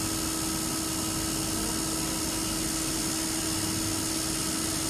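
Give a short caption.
Common-rail injector test bench running: its drive motor and high-pressure pump turning at 300 rpm with a steady hum and a constant mid-pitched tone, building rail pressure up to a 35 MPa setpoint.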